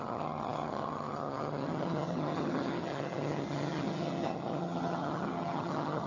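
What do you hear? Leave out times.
Several racing lawn mower engines revving and easing off as the mowers lap a dirt oval, their pitches overlapping and rising and falling.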